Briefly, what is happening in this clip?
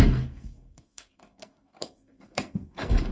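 A series of knocks and clicks.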